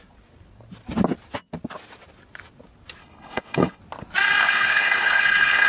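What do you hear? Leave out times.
Cordless drill running at a steady speed with a high whine as it drills a pinhole through a new metal wheel-hub dust cap.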